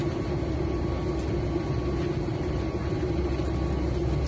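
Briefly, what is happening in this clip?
Steady drone inside an airliner cabin: the deep, even roar of jet engines and air flow, with a few faint steady whines over it.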